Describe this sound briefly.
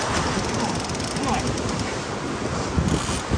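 Steady wind rushing over the microphone, mixed with sea surf.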